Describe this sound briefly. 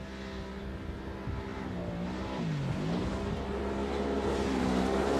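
Off-road car's engine revving hard, its pitch rising and falling repeatedly as the driver goes on and off the throttle.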